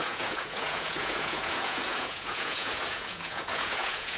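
Thin plastic bag and wrapping crinkling and rustling as it is handled and pulled open, with many small crackles.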